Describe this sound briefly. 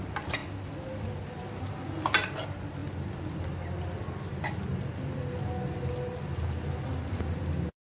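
A metal spoon stirring a thick, creamy vegetable curry in a hot pan, the sauce sizzling steadily underneath, with a few sharp clicks of the spoon against the pan.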